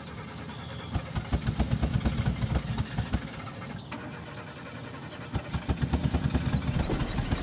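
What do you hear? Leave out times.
A car engine running with an uneven, lumpy beat.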